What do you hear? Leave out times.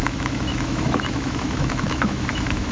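Wind buffeting the microphone in a steady low rumble, with light ticks scattered through it.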